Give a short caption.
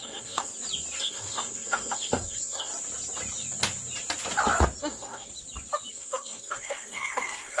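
A basketful of newly hatched chicks peeping rapidly and continuously, with chickens clucking, over a steady high hiss.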